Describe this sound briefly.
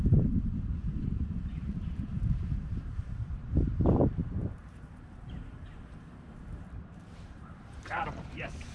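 Open-air noise on a small fishing boat.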